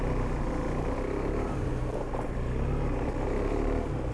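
KTM Duke 390 single-cylinder motorcycle engine running steadily while riding, under a dense low rumble of wind on the microphone.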